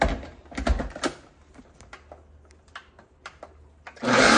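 A few sharp clicks and knocks. Then, about four seconds in, a countertop blender switches on and runs loudly, its motor whine rising as it comes up to speed, blending a thick chile de árbol and vinegar salsa.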